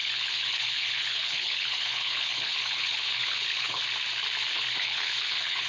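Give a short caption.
Slices of tulingan (bullet tuna) frying in hot oil in a wok: a steady sizzle, with a few faint pops.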